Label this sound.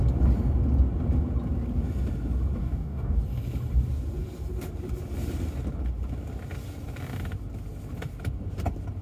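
car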